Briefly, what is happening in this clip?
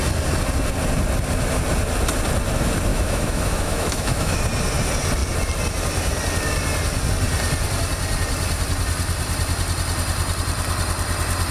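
Motorcycle engine running on the road, heard from a camera on the handlebar mirror.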